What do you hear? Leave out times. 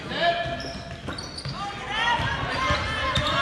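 Basketball bounced on a hardwood gym floor, heard as scattered thuds, with spectators chattering in a large, echoing gymnasium.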